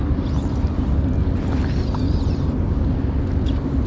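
Steady low drone of a boat engine carrying over the water, with wind on the microphone.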